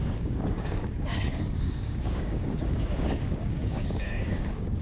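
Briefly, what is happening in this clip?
Heavy wind buffeting on a mountain-bike rider's camera microphone at speed, over a constant low rumble from riding down a rough dirt downhill track.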